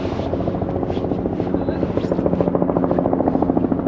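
Helicopter flying nearby, its rotor beating fast and evenly and growing louder after about two seconds.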